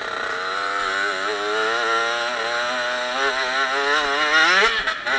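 Dirt bike engine under way, its pitch wavering up and down with the throttle, then climbing steeply about four and a half seconds in before cutting in and out near the end.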